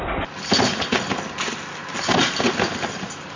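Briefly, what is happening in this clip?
Trampoline bouncing.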